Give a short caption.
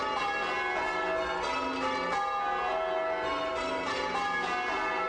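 Church bells being rung in changes.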